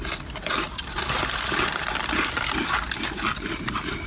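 Crinkling of Doritos Dinamita snack bags as hands dig into them, with scattered sharp crackles of the rolled tortilla chips being handled and eaten.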